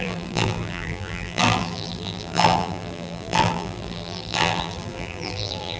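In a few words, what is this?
knock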